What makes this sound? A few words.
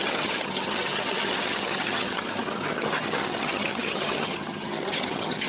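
dry leaves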